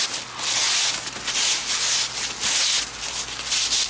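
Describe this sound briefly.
Paper napkin rustling and crinkling in the hands as it is twisted and crumpled, in a run of short rustles.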